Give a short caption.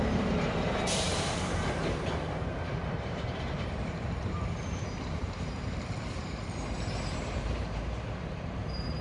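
Heavy trucks running.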